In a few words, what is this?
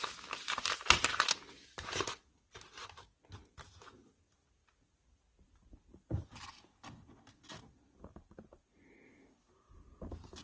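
tea sachets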